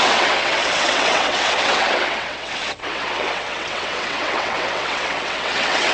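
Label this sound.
water waves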